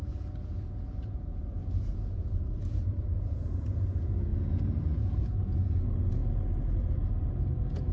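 Car driving, heard from inside the cabin: a steady low rumble of engine and road noise that cuts in abruptly a moment after the start.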